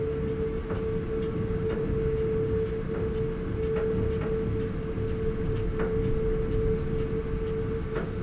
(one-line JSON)
{"title": "Green Ln, Malton, UK - field irrigation system ...", "date": "2020-05-23 07:29:00", "description": "field irrigation system ... an eco star 4000S system unit ... this controls the water supply and gradually pulls the sprayer back to the unit ... dpa 4060s in parabolic to MixPre3 ...", "latitude": "54.12", "longitude": "-0.56", "altitude": "95", "timezone": "Europe/London"}